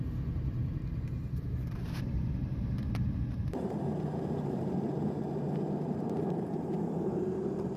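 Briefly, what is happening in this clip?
Steady engine and road noise from inside the cab of a Duramax diesel pickup as it drives, in a few clips joined with abrupt changes.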